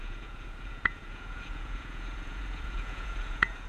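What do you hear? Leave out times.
Motorcycle running at a steady road speed, heard through a bike-mounted action camera with wind rush and a constant low rumble.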